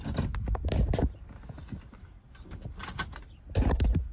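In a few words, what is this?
car starter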